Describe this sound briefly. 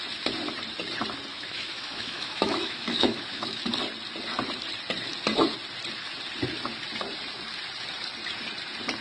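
Vegetables sizzling as they fry in a steel wok, with irregular knocks and scrapes of a spatula against the pan.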